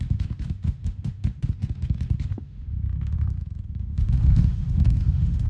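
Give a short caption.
Fireworks firing and bursting from right beneath the listener: dense strings of sharp pops and bangs over a continuous low rumble.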